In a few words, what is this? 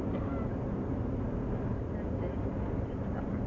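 car interior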